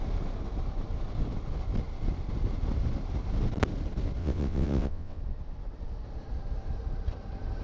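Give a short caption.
Suzuki V-Strom V-twin motorcycle under way, its engine droning steadily beneath heavy wind rumble on the rider's microphone.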